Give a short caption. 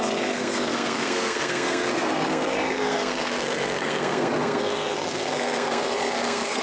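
Several E-Mod race car engines running around an asphalt oval, their pitch rising and falling again and again as cars pass and accelerate.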